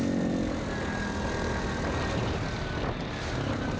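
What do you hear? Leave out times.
ATV engines running under way off-road, steady and loud, with the revs swelling and dropping back a few times.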